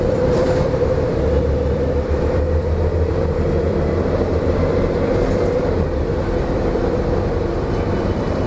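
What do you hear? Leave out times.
A 30-foot 2004 Gillig Low Floor transit bus driving along, heard from inside the passenger cabin: a steady engine and drivetrain rumble with road noise.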